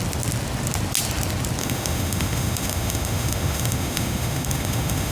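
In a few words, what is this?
campfire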